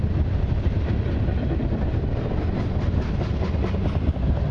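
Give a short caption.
Freight train of boxcars rolling past at close range: a steady, loud rumble and clatter of steel wheels on the rails.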